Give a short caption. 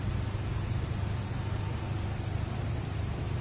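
Automatic bus washing machine running: a steady rush of spraying water and turning brushes over a constant low hum.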